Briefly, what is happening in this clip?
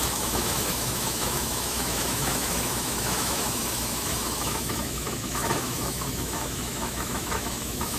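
Kitchen faucet running, its stream splashing over bunches of herbs and green onions as they are rinsed by hand.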